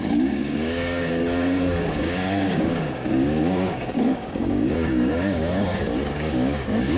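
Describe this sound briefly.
Dirt bike engine on the move, revving up and down in repeated quick surges as the throttle is worked on a rough, loose trail.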